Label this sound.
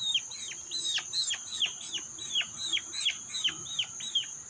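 turkey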